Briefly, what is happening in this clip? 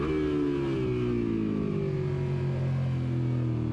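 Suzuki SV650's 90-degree V-twin engine, heard onboard at racing speed.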